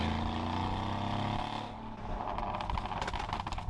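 Mercedes-AMG G63's twin-turbo V8 through a full Quicksilver exhaust, heard inside the cabin, pulling with slowly rising pitch. About halfway it eases off into a rapid crackle of exhaust pops on lift-off.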